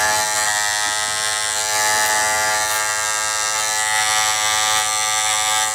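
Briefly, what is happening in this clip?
Electric hair clippers running with a steady buzzing hum as they cut short hair.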